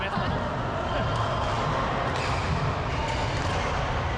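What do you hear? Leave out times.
Voices of several people talking at once in a large sports hall, with occasional short knocks.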